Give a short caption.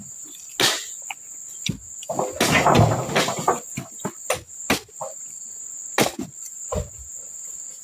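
Oil palm fruit bunches thudding irregularly as they are dropped into a rattan basket and onto a truck bed.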